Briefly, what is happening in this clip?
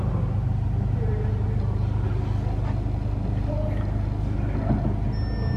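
Golf 8 GTI's turbocharged 2.0-litre inline-four idling steadily, heard from inside the cabin.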